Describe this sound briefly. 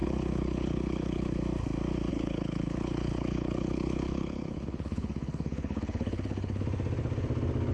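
Dirt bike engine running steadily.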